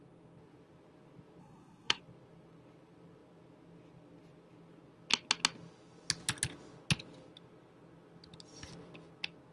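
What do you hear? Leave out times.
Keystrokes on a computer keyboard.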